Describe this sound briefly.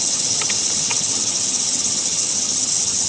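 Steady, high-pitched chorus of summer insects.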